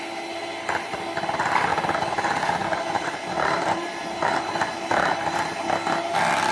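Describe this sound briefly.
Electric hand mixer running steadily with a motor whine, its beaters working thick cake batter in a glass bowl.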